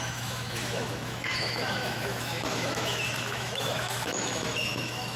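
Table tennis balls clicking off bats and tables around a busy playing hall, scattered and irregular, with a few short high squeaks and a murmur of distant chatter.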